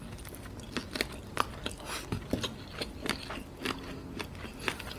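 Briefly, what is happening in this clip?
Close-up chewing of crispy fried chicken: irregular crisp crackles and wet mouth clicks.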